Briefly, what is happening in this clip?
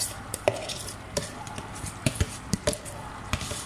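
A steel cup and ladle scrape and clink against a large aluminium pot as rice is tipped into boiling water for biryani. The knocks and scrapes come at irregular intervals.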